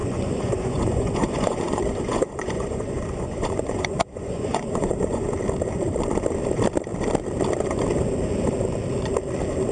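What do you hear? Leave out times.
Mountain bike rolling over a dirt trail, heard through a camera clamped to the handlebars: a steady, loud rumble of tyres and frame vibration with constant rattling clicks from the frame.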